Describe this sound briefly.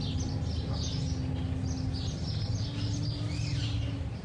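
Many birds chirping continuously in quick, high calls over a steady low rumble.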